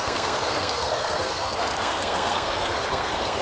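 Steady rushing of the Spokane River's current, an even wash of moving water with no distinct events.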